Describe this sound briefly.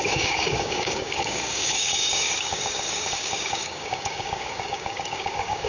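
A scuba diver breathing through a regulator, heard underwater.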